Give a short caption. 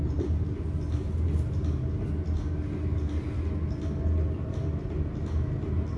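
Apheresis cell-separator machine running steadily during a peripheral blood stem cell collection: a low hum with faint regular ticking.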